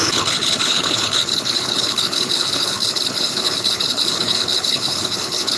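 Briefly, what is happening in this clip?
Manual lathe turning a large spoked gear blank, the cutting tool facing the hub.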